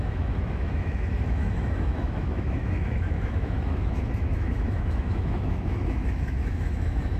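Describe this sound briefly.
Freight cars of a trash train rolling steadily past, their wheels on the rail making a continuous low rumble.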